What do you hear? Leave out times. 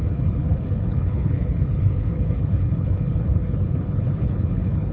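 Airliner cabin noise during the landing rollout.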